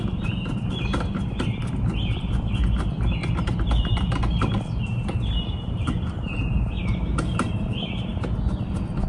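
Hand screwdriver turning small screws into the headlight projector's mounting bracket: a rapid run of small clicks and ticks, over a series of short high chirping notes repeating every half second or so.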